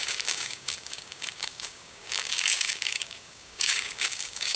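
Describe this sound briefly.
Small clear plastic bag crinkling as it is handled, in several bursts.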